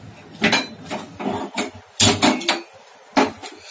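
Sharp metallic clicks and knocks as a steel pot and a gas stove's burner knob are handled, about half a dozen separate strikes with quiet gaps between.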